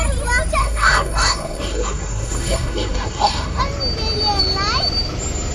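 Children talking in high voices over the steady low rumble of buses and traffic on the street.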